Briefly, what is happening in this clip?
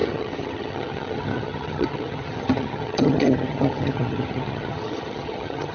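Plastic clicks and clacks from a Brother DCP-L2541DW laser printer being closed up after its drum and toner unit are refitted.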